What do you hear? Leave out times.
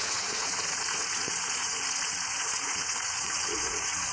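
Chicken pieces in spiced masala sizzling in hot oil in a steel kadai, stirred now and then with a spatula.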